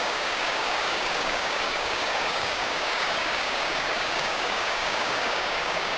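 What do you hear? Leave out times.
Steady rush of a fast, shallow river running over stones and riffles.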